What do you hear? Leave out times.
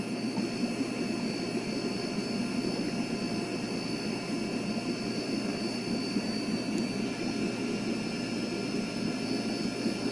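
Steady droning hum and hiss of aquarium equipment, with a few faint high whining tones, unchanging throughout.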